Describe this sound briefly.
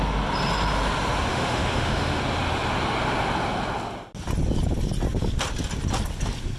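Road traffic at a street intersection: a steady rush of passing cars.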